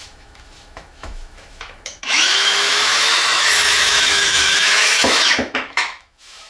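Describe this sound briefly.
Wooden board knocked into place.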